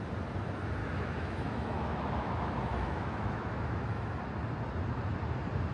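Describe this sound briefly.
City street ambience: a steady rumble of traffic and general outdoor noise.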